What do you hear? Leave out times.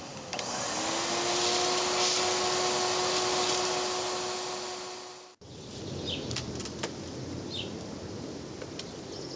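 Vacuum cleaner running a plastic-bottle bee vacuum that sucks bees off the comb.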